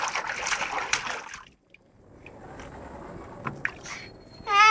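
Water splashing for the first couple of seconds, then softer sloshing with a few clicks. Near the end a baby starts to cry, loud and wavering.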